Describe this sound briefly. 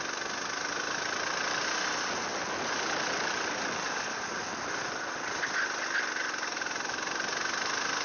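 Go-kart engine running under load at lap speed, close up from the driver's seat, its pitch rising and falling as the revs change through the corners.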